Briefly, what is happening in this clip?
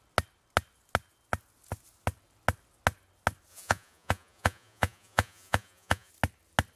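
Hatchet hammering a short wooden stake into the ground.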